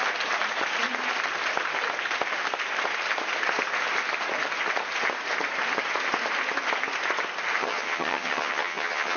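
Sustained applause from many people, the choir on stage and the audience in the hall, clapping in a dense, steady stream.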